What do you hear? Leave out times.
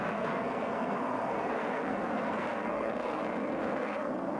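A Belgian F-16 fighter's Pratt & Whitney F100 turbofan heard from the ground in flight: steady, loud jet noise.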